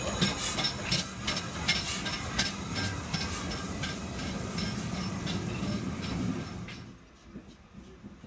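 Steam-hauled passenger train, LMS Black Five No. 5428 and its coaches, moving slowly past: a steady rumble with repeated sharp clicks and clanks from the wheels and couplings. About six and a half seconds in it quickly dies away to a faint rumble.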